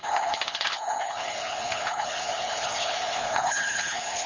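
Toy RC bulldozer's small electric drive motors and plastic gearboxes whirring steadily as it turns on its tracks, with a quick run of clicks in the first second.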